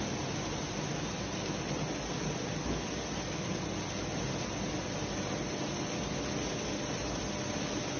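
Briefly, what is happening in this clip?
Industrial plastic shredder (Netplasmak Shredder-1200) running and grinding PVC scrap.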